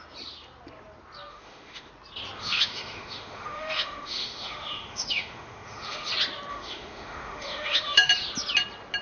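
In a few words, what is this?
bird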